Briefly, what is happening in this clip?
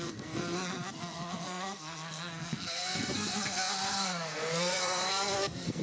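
Small minicross motorcycle engine revving, its pitch climbing and dropping over and over as the rider works the throttle along the track.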